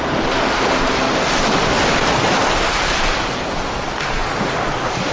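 Ocean surf washing over a rocky shore, a steady rushing that swells and eases.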